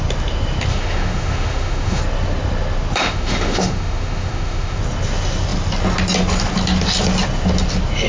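Small clicks and clatter of sculpting tools being handled on a desk: one sharp click about three seconds in, then a run of lighter clicks in the second half, over a low steady hum.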